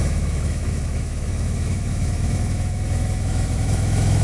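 Harley-Davidson touring motorcycle's V-twin engine running at low revs while cruising, heard from the rider's seat with wind rushing past. The engine eases off a little after the start and picks up again near the end.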